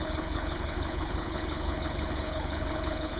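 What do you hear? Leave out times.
Forklift engine idling steadily, with an even low pulsing and no revving.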